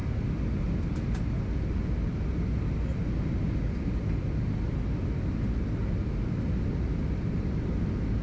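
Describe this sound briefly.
Steady low roar of an Airbus A320neo in flight, heard inside the passenger cabin: engine and airflow noise without change.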